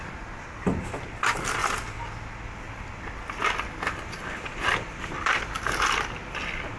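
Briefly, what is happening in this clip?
Plastic toy monster truck pushed by hand over gritty, dusty ground.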